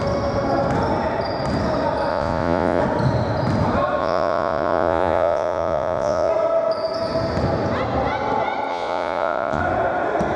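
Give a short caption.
Basketball being dribbled and bouncing on a hardwood gym floor, with voices echoing in a large hall.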